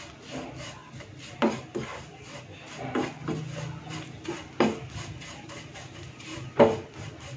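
Wooden spatula scraping and pushing fine vermicelli around a non-stick frying pan as it roasts in ghee. The scrapes come at irregular intervals of about a second, and the loudest comes near the end.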